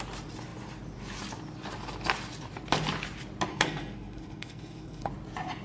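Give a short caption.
Sheet of paper rustling and crinkling as it is handled and turned over, with sharp metallic clicks of small scissors snipping sewing thread.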